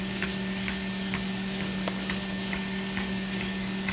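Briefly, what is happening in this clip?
Motorised treadmill running at a steady speed with a constant electric hum.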